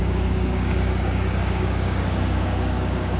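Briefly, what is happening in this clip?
Engine-driven pressure washer of a bin-washing rig running steadily with a low hum, while a hand wand sprays water into a plastic wheelie bin.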